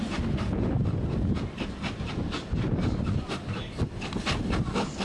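Train running, heard from on board: a steady low rumble with the wheels clicking over rail joints, a few clicks a second.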